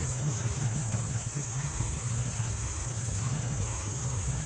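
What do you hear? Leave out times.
Steady, high-pitched insect chorus droning without a break, over a low steady rumble.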